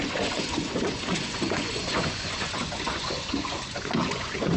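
Low ambience on a boat on the water: light water lapping, with scattered small clicks and knocks and a faint voice about three and a half seconds in.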